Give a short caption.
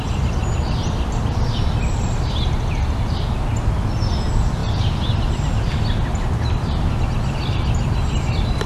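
Birds chirping over and over above a steady low background rumble.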